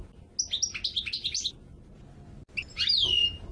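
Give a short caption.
European goldfinch singing: rapid, high twittering and trilled phrases, some ending in a quick falling note.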